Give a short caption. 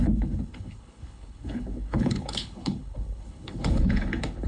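A window being opened by hand: a few separate clicks and knocks from the latch and frame.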